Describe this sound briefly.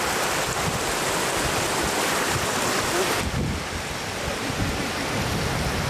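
Floodwater rushing off a road edge into a flooded field, a steady loud rush of water, with wind buffeting the microphone.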